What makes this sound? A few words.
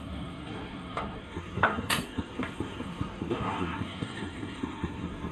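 simmering milk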